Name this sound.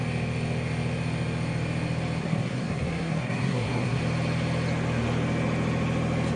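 tractor engine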